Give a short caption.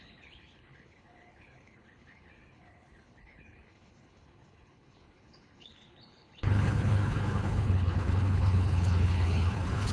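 Birds chirping faintly.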